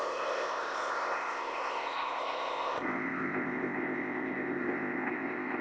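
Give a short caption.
Radio-controlled model tanks running: a steady mechanical engine-like drone with a high whine.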